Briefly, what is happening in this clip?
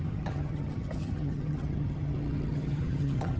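Steady low mechanical rumble, with a few light clicks.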